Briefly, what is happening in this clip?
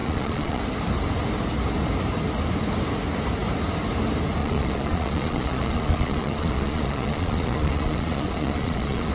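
Water pouring over a low weir-like waterfall and churning in the foaming pool below: a steady, rushing noise, heaviest in the low range.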